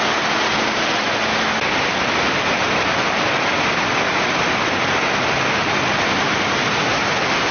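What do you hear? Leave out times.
Heavy rain pouring down in a steady, dense hiss.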